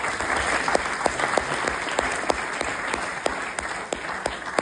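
Audience applauding: many hands clapping at once, with a few louder single claps standing out.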